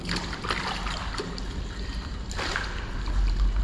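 Water splashing and sloshing, with two louder splashes, one in the first second and one about two and a half seconds in, over a low rumble.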